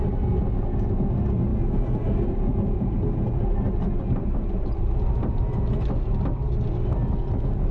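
Bobcat T650 compact track loader's diesel engine running loud and steady, heard from inside the open-mesh cab, with a few sharp clicks over it as the machine moves over gravel.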